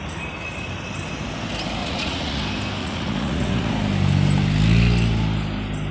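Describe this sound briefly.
Outdoor street ambience with insects chirping.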